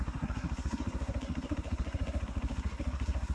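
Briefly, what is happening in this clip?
Dirt bike engine running steadily as the bike is ridden along a trail, heard from on board.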